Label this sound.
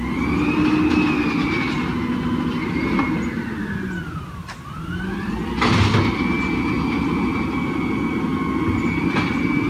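garbage truck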